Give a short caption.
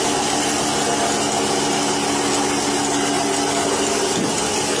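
Portable milking machine's vacuum pump unit running at a steady pitch, a constant engine-like hum.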